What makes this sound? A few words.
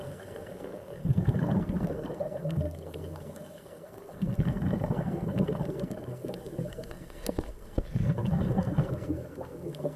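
scuba bubbles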